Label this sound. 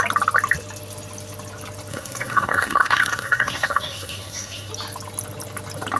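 water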